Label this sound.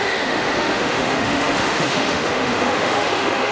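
freight train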